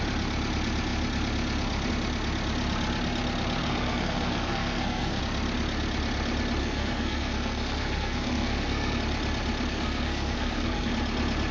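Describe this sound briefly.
UAZ-3153's UMZ-417 four-cylinder petrol engine idling steadily while it warms up after a cold start.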